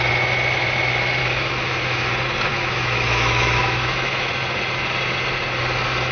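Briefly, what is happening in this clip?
JCB 3DX backhoe loader's diesel engine running as the machine climbs and pushes over a soil pile, the engine note rising and falling with the load.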